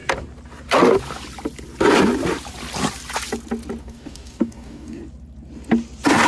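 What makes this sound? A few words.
water bucket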